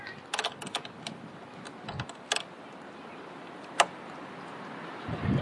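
A few scattered, faint metallic clicks of a small wrench working a car battery terminal as the battery cable is reconnected, with one sharper click about three and a half seconds in.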